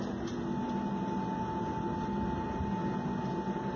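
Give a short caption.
Steady mechanical hum of a building's ventilation or equipment heard indoors through a phone microphone.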